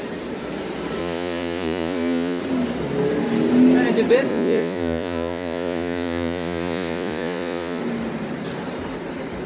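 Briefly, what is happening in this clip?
Steady city street noise, a traffic hum.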